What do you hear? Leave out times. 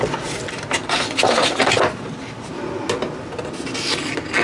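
Thick paper pages of a coloring book being turned and smoothed flat by hand.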